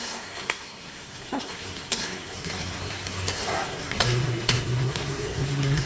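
Chopped onion and ginger sizzling in hot oil in a steel kadhai while a steel ladle stirs them, scraping and knocking against the pan every second or so. A low steady hum joins in about a second in.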